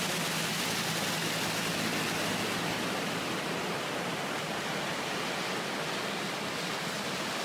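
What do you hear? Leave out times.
Vehicles driving through floodwater on a road, their tyres splashing and throwing up spray over the steady rush of overflowing brook water.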